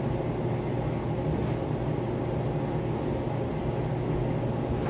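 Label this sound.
room hum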